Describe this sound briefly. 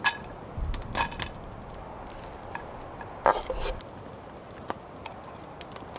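Stew ingredients and utensils going into a cast iron Dutch oven: a series of sharp knocks and clinks, some with a short metallic ring.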